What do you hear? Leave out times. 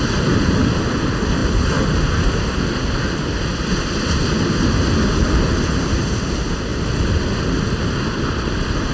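Small waves breaking and washing up on a sandy beach, mixed with wind rushing over the microphone; the rushing swells and eases in slow surges.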